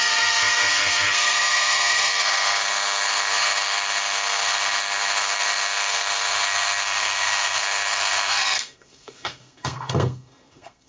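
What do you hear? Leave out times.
Vibrating needle scribe buzzing steadily as its tip chips rock matrix away from around a trilobite fossil.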